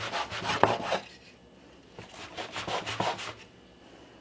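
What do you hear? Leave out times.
A wooden bench scraper cutting through floured bagel dough and scraping on a wooden butcher-block counter, in three runs of quick rasping strokes with short pauses between.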